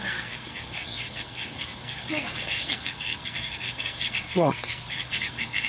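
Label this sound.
duck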